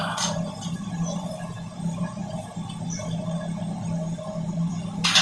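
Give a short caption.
A steady low hum.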